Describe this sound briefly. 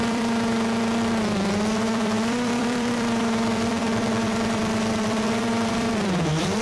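DJI Mavic Pro quadcopter's propellers and motors buzzing steadily as it hovers and descends to land.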